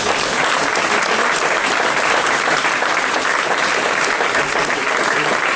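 Audience applauding: many hands clapping steadily in a dense, even patter.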